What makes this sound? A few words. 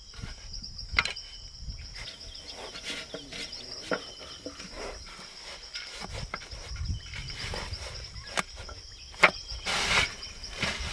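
hand mixing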